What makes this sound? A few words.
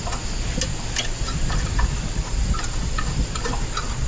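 hand tools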